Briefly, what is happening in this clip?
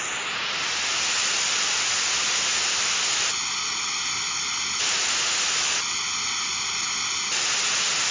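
Noise test signal from a studio monitor, picked up by two microphones a foot apart and summed, heard as a comb-filtered, hollow hiss.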